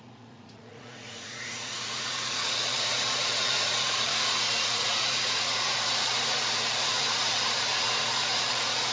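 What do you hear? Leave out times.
A steady low machine hum.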